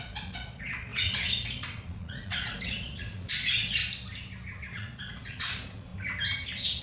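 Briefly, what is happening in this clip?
Budgerigars chattering: a run of short, high squawks and chirps with brief gaps between them.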